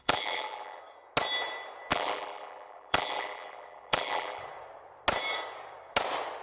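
Seven 9mm pistol shots from a Springfield Armory 911 subcompact, fired about one a second, each followed by a long fading metallic ring from the steel plate targets being hit.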